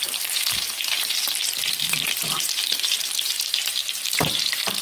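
Red chile salsa sizzling and spattering in a hot frying pan as egg-battered, cheese-stuffed huazontles are laid into it, a dense crackle of tiny pops. A couple of dull knocks come near the end.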